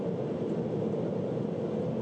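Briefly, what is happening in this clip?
Airliner cabin noise in flight: a steady rush of engine and airflow noise.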